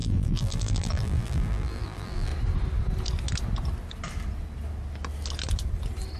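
Socket ratchet clicking in three short quick runs as a spark plug is tightened, over a low rustle of hands and tools.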